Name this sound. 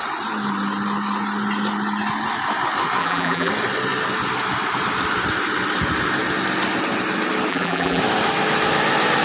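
crane engine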